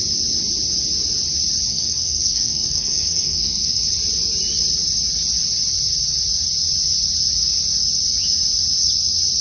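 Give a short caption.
Steady, high-pitched chorus of insects, a continuous shrill buzz that holds an even level.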